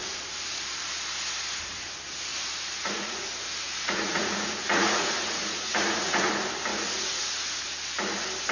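Cloth duster wiped across a chalkboard in a series of short rubbing strokes, mostly in the second half after a quieter stretch.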